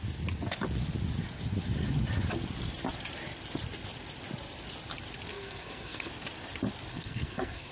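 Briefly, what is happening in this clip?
Irregular sharp clacks and rattles from cyclocross riders running up a slope of wooden-edged steps with their bikes: shoes striking the ground and timber, bikes rattling as they are carried and pushed.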